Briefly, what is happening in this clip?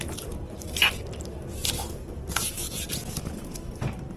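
Knife slicing and scraping through raw pork around the bone, making scattered sharp clicks and scrapes as the meat is cut away, over a steady low hum.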